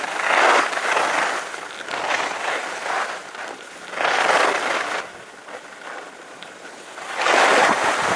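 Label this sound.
skis on snow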